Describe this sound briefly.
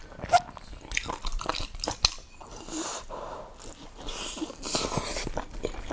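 Close-up eating sounds: biting into and chewing a piece of cooked meat, with many wet mouth clicks and small crunches.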